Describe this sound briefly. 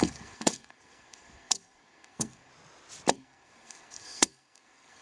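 An axe chopping wood at a felled tree.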